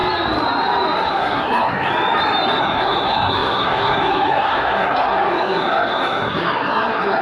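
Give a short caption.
Boxing crowd in a hall shouting and cheering, many voices overlapping in a steady din.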